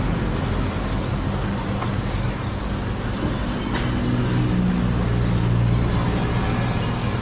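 A steady low mechanical hum, growing louder for a couple of seconds about four and a half seconds in, over a background of general noise.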